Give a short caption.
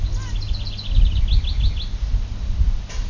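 A songbird singing two fast trills of repeated high notes, the first stepping down in pitch, over a low rumble.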